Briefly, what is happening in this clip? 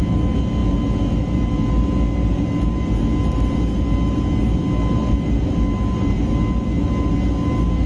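Airliner turbofan engines heard from inside the passenger cabin in flight: a steady deep roar of engine and air noise with a steady high whine on top.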